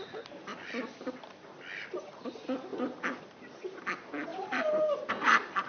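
Farmyard poultry calling: a run of short clucks and squawks, busiest and loudest in the last second or two.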